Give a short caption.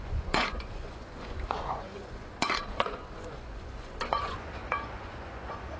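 Rice paddle stirring and turning freshly cooked bamboo-shoot rice in a pot, with irregular sharp clacks and scrapes as it knocks against the pot's side.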